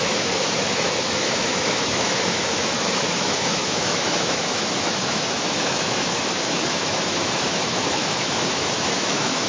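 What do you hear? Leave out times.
Stream water rushing and splashing down a steep rock slab at the head of a waterfall, close by: a steady, unbroken rush.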